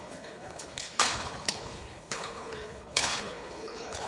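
Several sharp cracks of badminton rackets striking a shuttlecock, echoing in a large hall. The loudest comes about a second in and another near three seconds, over background voices.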